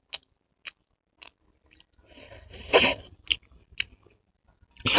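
A person chewing a mouthful of chowmein noodles close to the microphone, with scattered soft mouth clicks and two longer, louder stretches of eating noise, about three seconds in and near the end.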